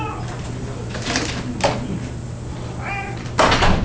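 House cats meowing: one meow at the very start and a shorter one about three seconds in, with faint clicks between and a cluster of sharp knocks near the end, the loudest sound.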